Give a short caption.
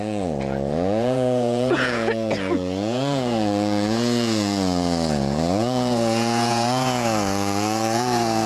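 Two-stroke chainsaw cutting through a downed log, its engine pitch repeatedly rising and dipping as the chain bites into the wood.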